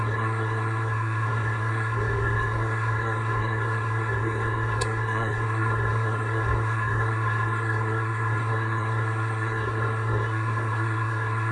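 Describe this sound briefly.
Steady electrical hum, a low drone with a thin higher whine over it, unchanging throughout, with a few faint clicks.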